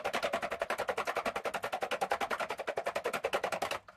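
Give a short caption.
Raw eggs being beaten with a spoon in a plastic bowl.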